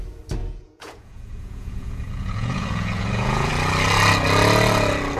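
Off-road trial buggy's engine revving hard under load as it climbs a steep dirt mound. The pitch rises for about two seconds to a peak, then drops as the buggy crests the top.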